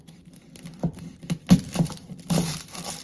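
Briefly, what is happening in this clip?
A garlic bulb being broken apart and peeled by hand on a wooden cutting board: dry papery skins crackling and tearing.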